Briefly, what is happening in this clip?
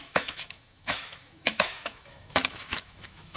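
Repeated sharp strikes of a blade chopping bamboo stakes.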